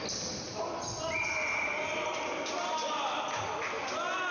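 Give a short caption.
Basketball game in a sports hall: the ball bouncing on the court floor in repeated thuds as it is dribbled, with players' voices calling out, all echoing in the large gym.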